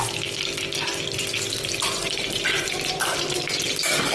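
A spoonful of ghee sizzling and crackling as it melts in a hot nonstick kadai.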